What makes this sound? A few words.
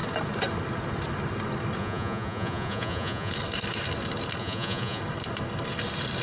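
frying food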